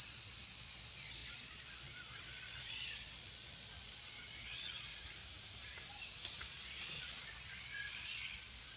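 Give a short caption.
Steady, high-pitched drone of a forest insect chorus, with faint scattered chirps.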